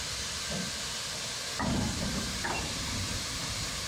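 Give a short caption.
Steady hiss of steam from a Hunslet saddle tank steam locomotive as it moves slowly with a train of coal hopper wagons.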